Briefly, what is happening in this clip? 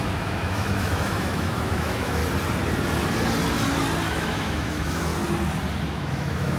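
Road traffic.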